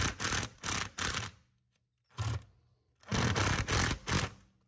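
A power driver running a self-tapping screw into an aluminum mounting strip, rattling in three short bursts as the screw is run down tight.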